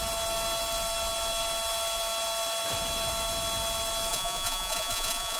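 Outdoor warning siren sounding a steady tone held at one pitch, several notes at once, over the steady hiss of falling rain.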